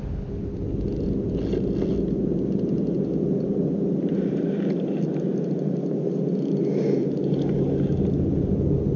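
A small motor running with a steady low hum. A few faint scrapes come over it.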